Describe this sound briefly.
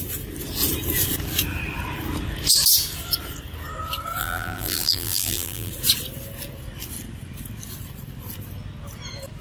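Scattered rustles and crackles of dry leaves as a macaque mother shifts and moves about with her baby clinging to her.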